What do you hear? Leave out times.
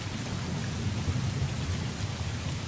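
Heavy rain falling steadily, with low rolling thunder rumbling underneath that swells and fades.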